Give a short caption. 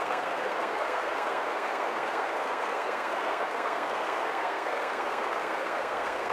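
Shallow rocky creek running over stones.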